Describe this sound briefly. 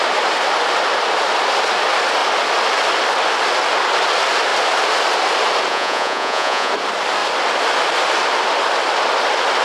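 White water of Niagara Falls pouring over the rock ledge at its brink: a steady, even rush of falling water.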